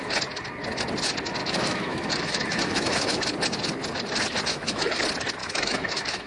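Mountain bike ridden fast along a dirt forest singletrack: a steady rush of tyre and riding noise, with many small clicks and rattles as the bike and its mounted camera jolt over bumps.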